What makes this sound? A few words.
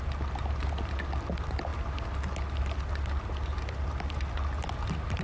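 clicks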